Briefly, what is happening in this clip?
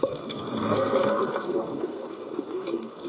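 Scuba diver breathing through a regulator underwater, heard through the camera housing.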